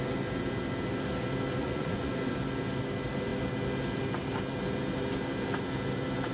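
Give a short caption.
Cabin noise in a McDonnell Douglas DC-9-51 climbing out after takeoff, its rear-mounted Pratt & Whitney JT8D turbofans at climb power. A steady, even drone with a couple of held humming tones over a low rumble.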